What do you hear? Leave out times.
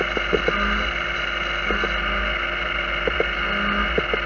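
CNC milling machine cutting a metal block with a four-flute end mill under flood coolant: a steady, faint high whine from the spindle and cut.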